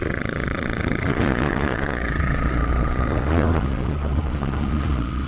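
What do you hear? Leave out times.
Motorcycle engine running while riding, a steady low drone that swells a little now and then.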